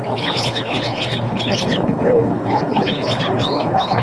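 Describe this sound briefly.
Small birds chirping: short, high calls in quick runs throughout, over a steady low hum.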